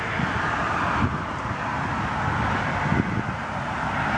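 Wind buffeting the microphone, an irregular low rumble in gusts, over a steady outdoor hiss.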